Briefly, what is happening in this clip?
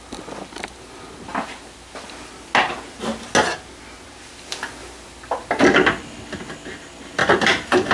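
Plastic top vent panel of an over-the-range microwave being fitted back in place and screwed down with a hand screwdriver: scattered clicks, knocks and scrapes.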